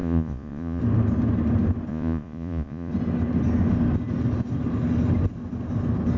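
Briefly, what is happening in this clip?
Road and engine noise heard inside a moving car.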